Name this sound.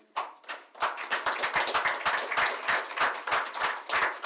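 clapping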